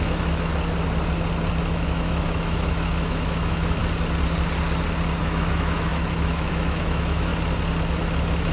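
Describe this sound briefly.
Bus terminal ambience dominated by a bus's engine idling: a steady low hum and rumble.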